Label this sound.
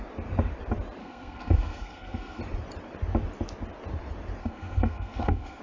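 knocking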